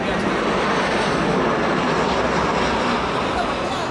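A steady rushing noise that swells through the middle and eases near the end, with indistinct voices underneath.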